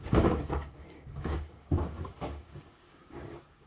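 Cardboard packaging being handled: a run of scrapes, rustles and knocks as an inner cardboard guitar box is pulled up out of its shipping carton, loudest about a third of a second in. A brief exclaimed "oh" comes near the middle.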